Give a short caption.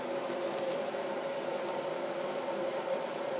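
Steady mechanical hum of a running motor or fan.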